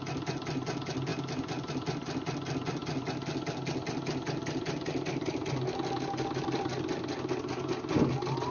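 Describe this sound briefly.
CNY E900 computerised embroidery machine stitching a design: a steady, rapid needle clatter, on a test run after its power supply was replaced.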